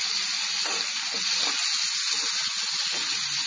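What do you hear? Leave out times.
Chopped tomatoes sizzling in hot oil with onions and green chillies in a stainless steel kadai, stirred with a metal spoon that scrapes along the pan.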